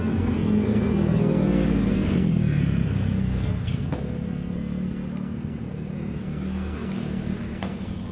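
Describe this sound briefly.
Street traffic passing close by.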